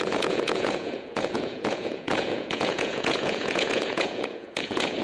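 Small-arms gunfire in a firefight: rapid, uneven shots, several a second, with short lulls between strings of fire.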